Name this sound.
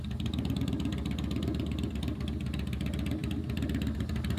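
motorcycle exhaust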